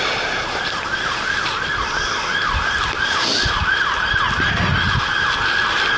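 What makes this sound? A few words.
siren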